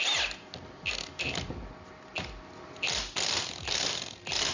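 Hand ratchet clicking in a series of short bursts, about seven strokes, as a 12 mm hex socket tightens the nut on a transmission gear shaft.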